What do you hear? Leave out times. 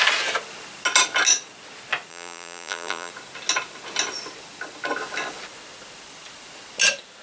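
Spanners, nuts and bolts clinking and knocking as a new electric motor is bolted onto its steel mounting plate: scattered metal clicks and short bursts of clinking with quiet gaps between.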